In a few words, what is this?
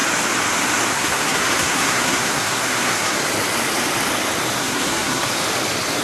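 waterfall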